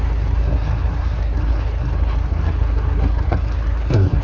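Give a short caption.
Massey Ferguson MF 30 industrial tractor's engine running steadily while its front loader sets a log onto a dump trailer.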